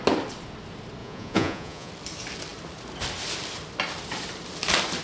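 Plastic grocery bags rustling and crinkling as groceries are unpacked, with two sharp knocks in the first two seconds.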